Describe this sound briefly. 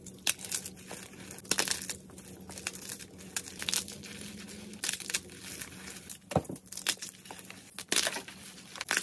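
Fresh blocks of white gym chalk being broken and squeezed by hand, giving many crisp, irregular crunches and crumbles as the blocks break into powder.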